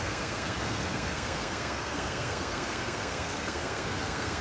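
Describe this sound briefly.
Torrential rain downpour: a steady, unbroken hiss.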